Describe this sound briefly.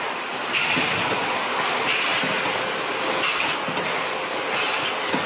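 Fish processing line machinery running: a steady mechanical clatter and hiss.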